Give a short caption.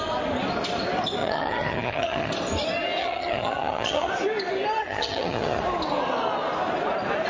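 Basketball dribbling on a hardwood gym floor under steady, dense crowd chatter, echoing in a large hall.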